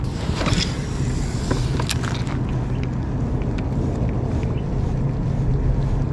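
Steady low hum and wind on the microphone aboard a pedal fishing kayak, with a few sharp clicks and some hiss in the first two seconds.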